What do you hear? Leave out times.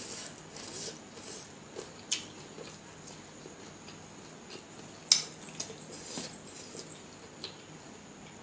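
Eating sounds from a meal eaten by hand off a steel plate: chewing and mouth clicks, with fingers working rice on the plate, heard as scattered, irregular soft clicks and crackles.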